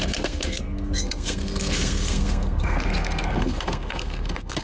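Rummaging in a small fridge: plastic bags rustling and a clear plastic egg tray clicking and crackling as it is handled, over a steady low hum.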